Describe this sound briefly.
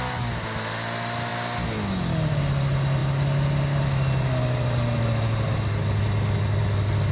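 Honda GL1100 Gold Wing's flat-four engine, fed by a single Solex 30 PICT-1 carburettor, revved by hand.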